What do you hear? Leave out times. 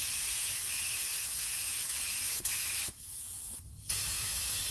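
Compressed-air gravity-feed paint spray gun hissing as it lays on a coat of 2K high build primer.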